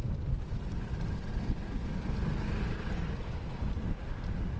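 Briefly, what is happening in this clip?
Wind buffeting the microphone of a camera carried on a moving bicycle: a steady low rumble.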